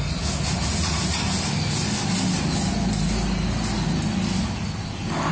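Steady low hum of an RO water plant's pump motor running, with a short hiss right at the start and a couple of fainter brief hisses after it.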